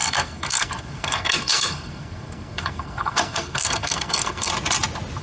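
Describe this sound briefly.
Socket ratchet clicking in short runs as it is swung back and forth to loosen a 12 mm exhaust clamp nut.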